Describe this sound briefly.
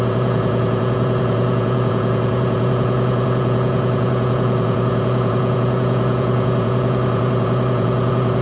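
Electric potter's wheel motor running at a steady speed: a constant low hum that does not change.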